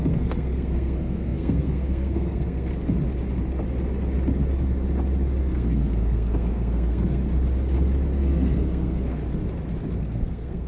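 A car driving slowly through deep floodwater, heard from inside the vehicle: a steady low engine and road rumble with water rushing and sloshing around the wheels.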